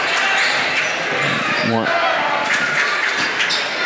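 A basketball being dribbled on a hardwood gym floor, a few sharp bounces over the steady noise of a crowd in a large gymnasium.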